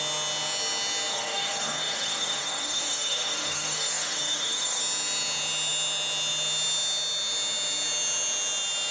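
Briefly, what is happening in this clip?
CNC woodworking router's spindle running steadily at speed, a high multi-tone whine over a low hum, with no change in pitch.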